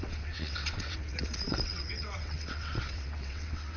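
Footsteps on stone paving, a run of short ticks, with a few short bird calls and a brief high trill about halfway through, over a low steady hum.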